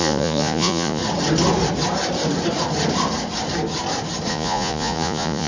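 Hacksaw cutting a metal door lock with quick, steady back-and-forth strokes: the strong-room key is lost, so the lock is being sawn off.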